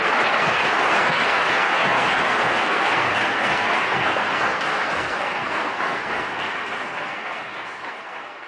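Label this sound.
audience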